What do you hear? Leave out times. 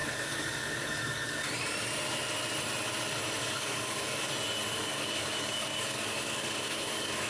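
Electric food processor motor running continuously as tomato pieces are fed in to be chopped.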